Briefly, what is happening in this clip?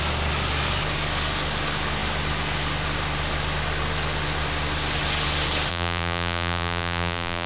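Water spraying from a hose watering wand's shower nozzle onto trays of microgreens: a steady hiss of falling water. Under it runs a low mechanical hum that drops off in steps.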